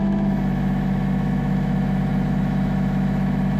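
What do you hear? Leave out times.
Yanmar B37 mini excavator's diesel engine running steadily, heard from the operator's seat while the boom and bucket are worked.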